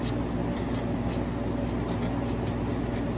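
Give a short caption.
Scattered light clicks and taps of small objects being handled, over a steady low hum.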